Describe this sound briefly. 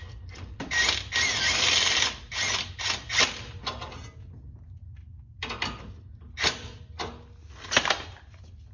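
Cordless impact wrench hammering on a lug nut threaded onto a wheel stud at a car's front hub, in several runs of rapid blows with short pauses between.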